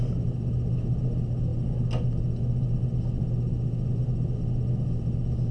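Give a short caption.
A steady low hum, with a few faint clicks from pencil work on drawing paper.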